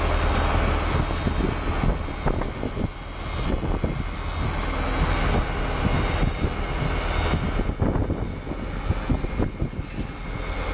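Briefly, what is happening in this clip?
Tractor engine running steadily as it drives, under an even rushing noise, with scattered short knocks.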